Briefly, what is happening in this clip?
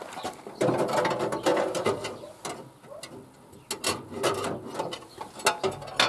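Irregular metallic clicking and clanking of a wrench on the cooling-fan bolts of a D-65 tractor diesel, as the fan is unbolted and worked free of its pulley.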